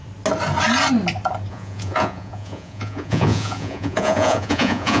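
Metal spatula scraping and knocking against a wok while stirring caramel-coated popcorn, with the popcorn rustling. The sharpest clack comes about two seconds in.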